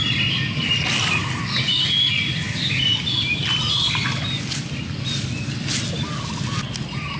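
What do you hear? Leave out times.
Small birds chirping and twittering, with water sloshing and splashing now and then as a clay pot is dipped into a shallow ditch and filled.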